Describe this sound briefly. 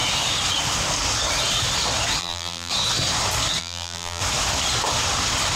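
Steady outdoor background hiss.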